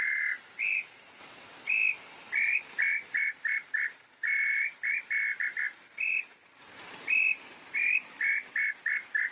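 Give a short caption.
Hand-made wooden throat-type call ('pio garganta') for the tataupa tinamou (nambu pé-roxo) being test-blown by mouth. It gives a long run of clear whistled notes, long ones mixed with quick strings of short ones.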